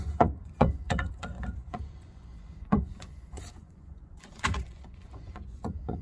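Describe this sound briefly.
Steel axe head drawn along a leather belt used as a strop, giving irregular rubbing strokes and light knocks.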